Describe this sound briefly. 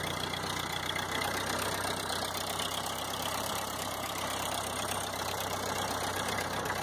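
1952 Ford 8N tractor's four-cylinder flathead gasoline engine running steadily as the tractor drives along.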